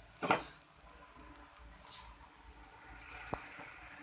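A glass lid is set down on a frying pan with a short clatter about half a second in, and a single small click follows later. A steady high-pitched whine runs underneath.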